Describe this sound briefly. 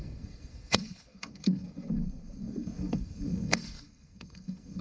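Water splashing beside a small boat, with sharp knocks and thumps against the hull over a wavering low rumble.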